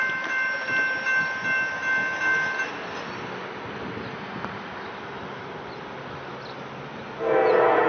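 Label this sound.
crossing bell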